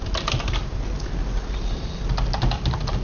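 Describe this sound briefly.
Typing on a computer keyboard.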